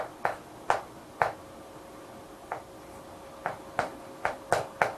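Chalk tapping against a chalkboard while a formula is written: about a dozen faint, sharp taps at irregular spacing.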